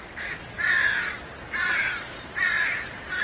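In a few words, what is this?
crow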